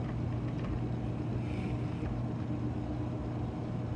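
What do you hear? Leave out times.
Metal lathe running steadily as a carbide insert on a boring bar single-point cuts an internal round-profile 6-pitch thread in a ductile iron cap.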